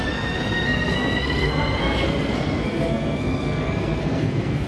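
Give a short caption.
Electric metro train pulling out of the station and accelerating: a steady rumble under a multi-toned electric motor whine that rises in pitch, with two sharp clacks from the wheels on the rails.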